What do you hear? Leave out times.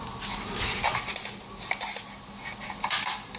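Logitech M705 Marathon wireless mouse being handled, giving a string of small, sharp plastic clicks and taps at irregular intervals, some in quick pairs.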